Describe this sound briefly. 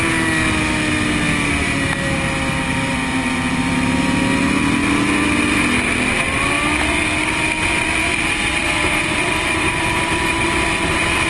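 Sport motorcycle engine running at track speed under heavy wind rush.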